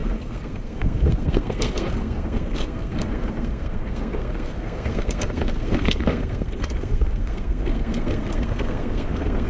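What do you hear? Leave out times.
Wind buffeting the microphone and tyres rumbling on a dirt trail during a fast mountain-bike descent, with frequent rattles and knocks from the bike over roots and bumps.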